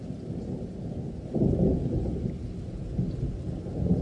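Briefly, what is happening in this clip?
Wind buffeting the microphone.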